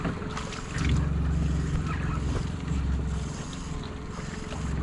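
Wind buffeting the microphone in gusts, with a faint steady hum of a boat's outboard motor beneath.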